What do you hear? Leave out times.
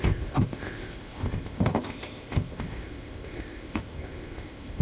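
Irregular taps, knocks and rustling of hands pressing the edge of a pop-up camper's canvas into the metal track on the door frame.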